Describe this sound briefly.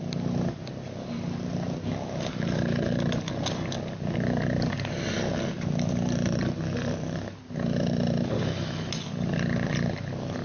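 Domestic cat purring steadily close to the microphone, pulsing in slow even cycles.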